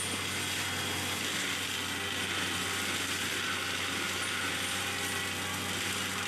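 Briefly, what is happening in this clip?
Cat 586C forestry mulcher at work: its diesel engine runs steadily under load while the mulching head shreds brush and scrub. The sound is a continuous heavy drone with a deep hum and a grinding noise over it.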